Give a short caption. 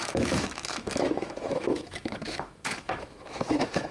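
A small cardboard lens box being opened by hand, its flaps and packaging rustling and crinkling in short, irregular handling noises.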